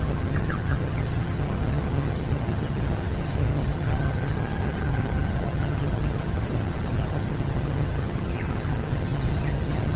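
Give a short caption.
Bush ambience: scattered bird calls, short chirps and high ticking notes.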